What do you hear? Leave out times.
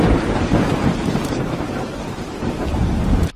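Thunder from a very close lightning strike.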